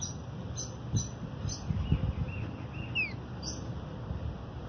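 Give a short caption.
A young songbird calling with short, high chirps, each falling in pitch.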